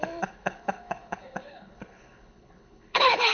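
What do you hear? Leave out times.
Baby laughing.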